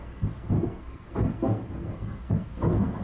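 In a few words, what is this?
knocks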